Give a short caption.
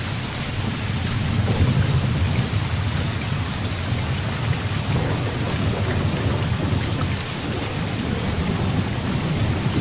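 Heavy rain falling steadily.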